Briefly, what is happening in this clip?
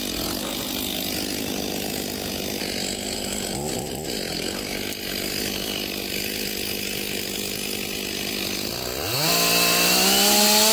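Stihl MS 500i fuel-injected two-stroke chainsaw sawing through logs at full throttle, easing off between cuts.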